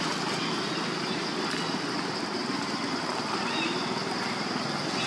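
Steady outdoor background noise with a constant high-pitched hiss running evenly, no distinct sound standing out.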